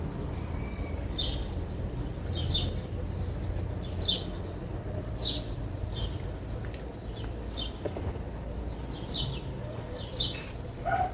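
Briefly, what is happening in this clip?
Wild birds chirping.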